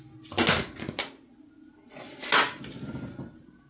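Tarot cards being shuffled and drawn by hand: a few short papery snaps and rustles, the loudest about two and a half seconds in.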